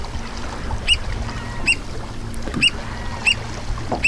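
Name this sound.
oystercatcher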